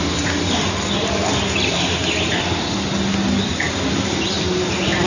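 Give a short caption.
Honeybees buzzing steadily as they work the corn tassels, a continuous low drone, with leaves brushing and a few small clicks over it.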